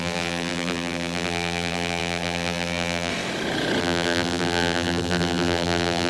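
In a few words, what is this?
jigsaw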